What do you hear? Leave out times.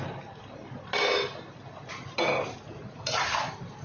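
Spatula stirring and scraping chunky vegetables and kidney beans in a non-stick frying pan: irregular knocks and scrapes against the pan.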